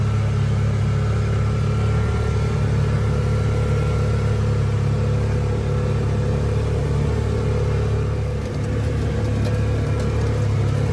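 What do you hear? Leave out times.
Side-by-side utility vehicle's engine running steadily while it drives over a grassy farm track, heard from the cab.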